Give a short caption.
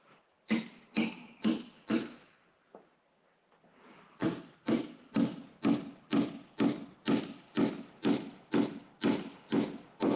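Framing hammer driving a nail through a wooden purlin into the truss. Two light taps set the nail and four blows follow.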